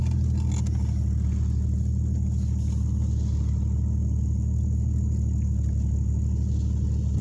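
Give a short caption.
Engine of an off-road vehicle, heard from inside the cab, running steadily at low revs as it creeps over a muddy trail.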